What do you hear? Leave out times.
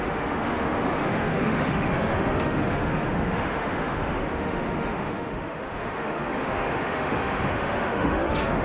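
Whitewater rapids rushing loudly and steadily close around a kayak, with wind buffeting the action camera's microphone and a few louder splashes from paddle strokes.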